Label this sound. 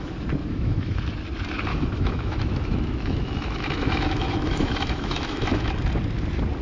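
mountain bike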